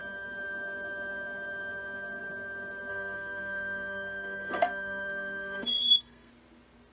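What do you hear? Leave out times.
HistoPro 414 linear slide stainer's carrier-transport mechanism running.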